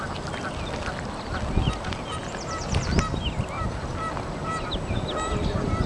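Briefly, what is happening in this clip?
Waterfowl honking and many short bird chirps scattered throughout, over a steady outdoor background.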